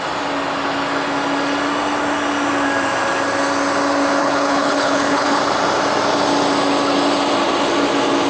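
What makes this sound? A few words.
combine harvester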